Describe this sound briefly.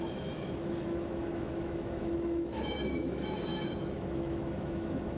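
Freight train rolling slowly through a yard during shunting, with a steady rumble of wheels and running gear.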